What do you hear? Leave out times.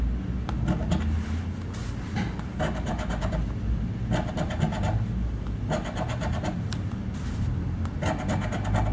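A coin scraping the latex coating off a paper scratch card, in quick bursts of back-and-forth strokes with short pauses between them.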